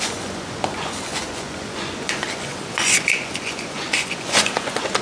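Hands breaking open a Kinder Surprise chocolate egg and taking out the yellow plastic toy capsule: sparse faint clicks and taps, a brief high squeak about two and a half seconds in, and a quicker run of small clicks near the end.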